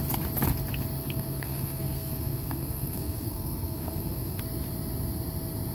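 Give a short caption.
Electric blower inflating a bounce house, running with a steady hum, a faint whine and hiss. A few light knocks from the puppy moving about the inflated vinyl and balls can be heard.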